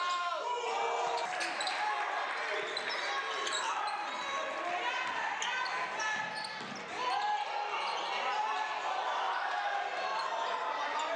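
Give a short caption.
Basketball game play on a gym floor: the ball bouncing on the hardwood amid shouting voices of players and spectators, echoing in the large hall.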